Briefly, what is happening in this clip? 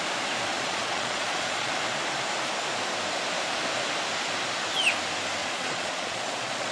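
Waterfall rushing, a steady even roar of falling water.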